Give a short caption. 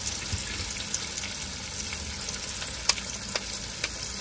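Spiced masala and a freshly added egg sizzling in hot oil in a pan: a steady frying sizzle.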